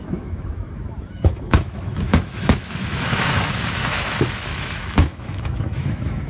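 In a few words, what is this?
fireworks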